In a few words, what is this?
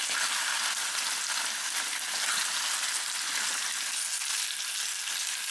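frying pan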